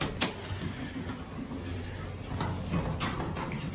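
Elevator car push buttons clicking as they are pressed: two sharp clicks near the start and a run of quicker clicks in the second half, over a low steady hum in the cab.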